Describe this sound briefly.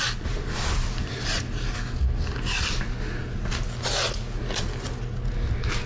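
Masking tape being pulled off the roll and laid down as a border along the edge of masking plastic or paper: a run of irregular short rips and rustles, over a steady low hum.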